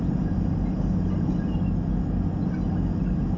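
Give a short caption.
A boat's engine running under way with a steady low drone, over a constant wash of noise.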